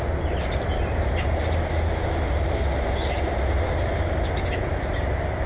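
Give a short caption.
Grackles pecking at peanuts and seed on a wire-grate platform feeder close to the microphone: an irregular run of small sharp ticks and taps, with short high bird chirps among them. Under it, a steady low rumble.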